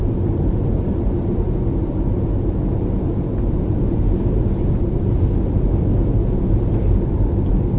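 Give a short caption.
In-cabin driving noise of a Lexus RX 450h hybrid SUV on the road.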